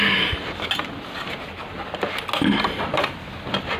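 Hands handling an open portable cassette recorder: a brief rustle at the start, then a few scattered clicks and knocks.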